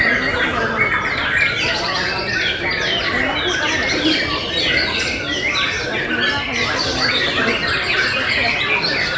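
Several caged white-rumped shamas (murai batu) singing at once: a dense, overlapping chorus of rapid, varied whistled phrases that never pauses.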